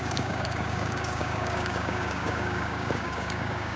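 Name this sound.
horse hooves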